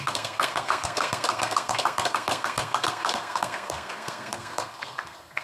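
Applause from a small group of people, each clap heard separately, several a second, thinning out and dying away about four and a half to five and a half seconds in.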